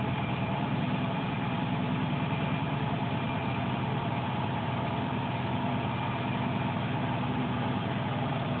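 Aquarium equipment running: a steady low hum with an even hiss over it.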